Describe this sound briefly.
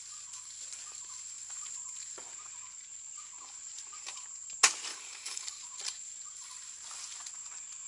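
Large broad leaves rustling and stalks snapping as leaves are picked off plants by hand.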